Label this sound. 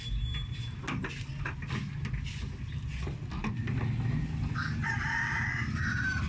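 rooster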